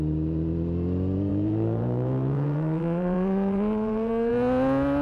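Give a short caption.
Kawasaki Ninja H2's supercharged inline-four engine under way.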